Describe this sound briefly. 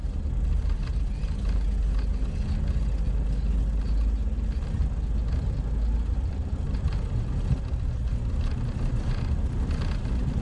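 Boeing 727-100F on its takeoff roll, heard in the cockpit: a loud, steady low rumble from its three Pratt & Whitney JT8D engines at takeoff thrust and the wheels running down the runway.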